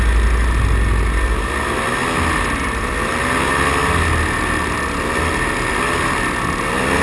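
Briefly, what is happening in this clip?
Paramotor engine and propeller running in flight, its pitch rising and falling again and again as the throttle is worked through the turns.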